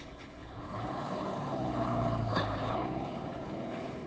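A car engine running, its steady hum swelling from about a second in and fading again near the end.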